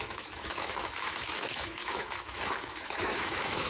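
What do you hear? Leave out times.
Crinkling and rustling of a foil helium balloon squeezed in the hands while helium is drawn from its neck.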